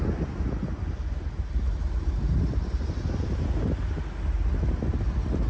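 Wind buffeting the microphone over a steady low rumble from the idling 6.1-litre Hemi V8 of a 2010 Jeep Grand Cherokee SRT8.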